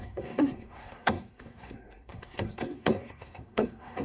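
Playing cards being picked up, passed and set down on a wooden table: a string of irregular light taps and slaps.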